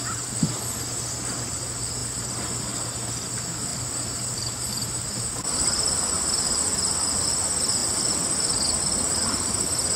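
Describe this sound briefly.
Outdoor ambience led by a steady high chirring of insects, crickets.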